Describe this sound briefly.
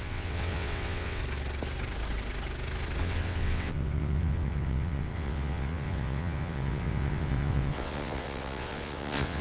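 Steady low rumbling noise, shifting slightly at each picture cut.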